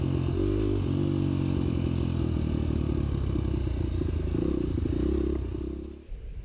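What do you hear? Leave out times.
Motorcycle engine running, its pitch shifting up and down with the throttle.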